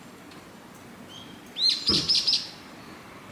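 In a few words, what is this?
door, bird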